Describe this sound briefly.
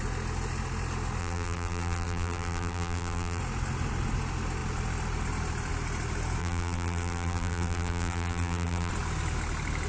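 Same Deutz-Fahr 50 hp tractor's diesel engine running steadily while it works a rotavator through wet paddy mud.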